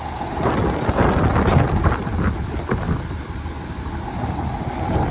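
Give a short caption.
Heavy dump trucks running, with several loud knocks and clanks standing out over the steady engine noise.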